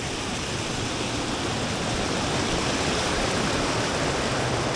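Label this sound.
water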